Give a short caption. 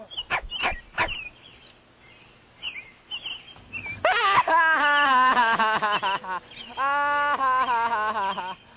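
Dog whining.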